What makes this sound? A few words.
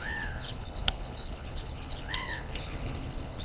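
animal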